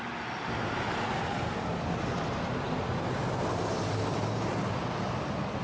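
Road traffic passing: a steady rush of vehicle engines and tyres on a street, with minibuses and cars going by.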